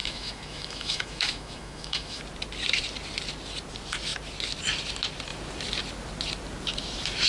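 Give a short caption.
Tarot cards being gathered back into the deck and shuffled by hand: scattered light clicks and snaps of card on card, with a few brief rustling swishes.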